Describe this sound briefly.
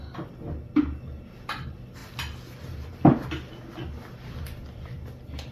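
A few scattered light knocks and clicks of objects being handled.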